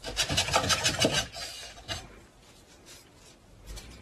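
Paintbrush scrubbing and dragging on canvas: a quick run of scratchy strokes over the first second and a half or so, then a few fainter ones.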